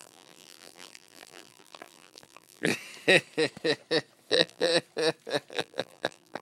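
A golden Labrador licking a person's face, with faint wet licking clicks. About two and a half seconds in, a person laughs in a rapid run of about a dozen short bursts, some four a second, for about three seconds.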